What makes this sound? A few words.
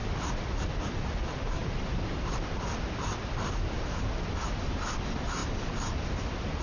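pencil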